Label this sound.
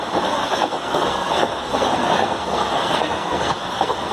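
passenger train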